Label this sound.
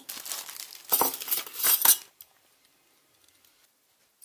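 metal parts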